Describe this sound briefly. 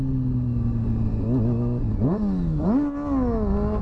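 Honda CBR sport bike engine running in gear at steady revs, broken by several sharp throttle blips whose pitch shoots up and falls back.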